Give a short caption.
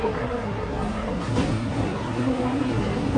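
Steady mechanical hum of a London Underground station.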